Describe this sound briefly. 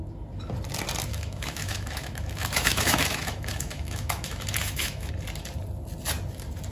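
A metal spoon stirring and scraping cake batter of flour, eggs and mashed banana in a glass bowl, with many small scrapes and clicks.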